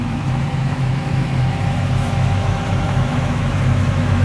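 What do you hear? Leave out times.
Chevrolet 5.3-litre V8 with an aftermarket 220/224 cam, in a GMC Sierra pickup, running at low speed as the truck rolls up and pulls in, getting steadily louder as it comes closer.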